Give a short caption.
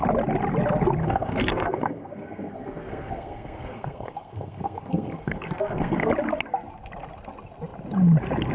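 Scuba regulator breathing heard underwater.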